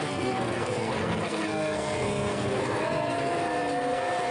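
FIA Formula 3 race cars' engines at racing speed going past, several engine notes at once sliding in pitch as the cars pass, one rising and then dropping away near the end.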